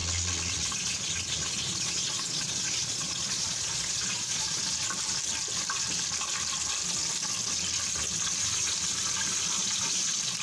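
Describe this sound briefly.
Cumin seeds and small cinnamon pieces sizzling in hot cooking oil in a steel pot, the whole spices being fried to open their flavour before the onions go in. A loud, steady hiss.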